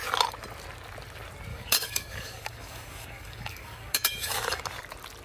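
Metal spatula scraping and clinking against a metal wok while vegetables in a thin milky broth are stirred, in a few short rounds: at the start, about one and a half seconds in, and again around four seconds in.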